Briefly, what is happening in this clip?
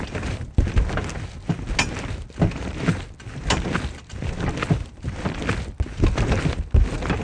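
Trampoline being jumped on.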